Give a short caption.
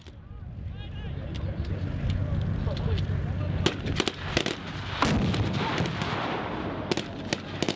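Blank-firing rifles and a machine gun shooting single shots and rapid strings.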